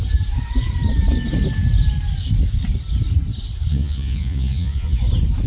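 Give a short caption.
Many small birds chirping continuously.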